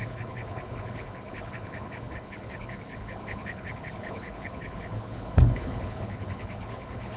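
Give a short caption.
Silver duct tape being pulled off the roll and torn, heard as a series of short loud rips and knocks.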